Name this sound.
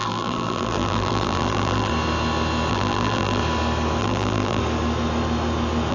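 air conditioner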